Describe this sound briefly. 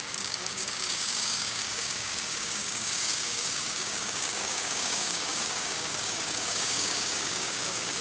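Motorised Lego rotary dumper turning a loaded railcar over with a steady mechanical hum.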